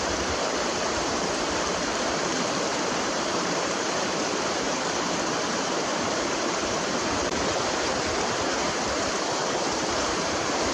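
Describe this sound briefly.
Rushing mountain stream pouring over rocks: a steady, even hiss of water with no bird calls standing out.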